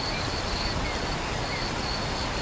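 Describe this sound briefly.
River water flowing steadily over a shallow, stony bed, an even rushing hiss, with a high, fast-pulsing insect chirring and a thin steady high tone over it.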